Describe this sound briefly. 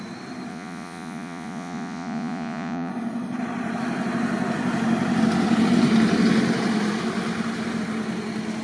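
A motor vehicle passing.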